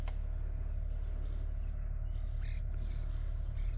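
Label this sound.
bird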